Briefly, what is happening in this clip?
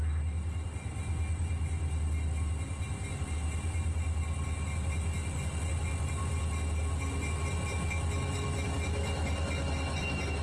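Freight train passing close: two diesel locomotives go by with a loud, deep, steady engine rumble.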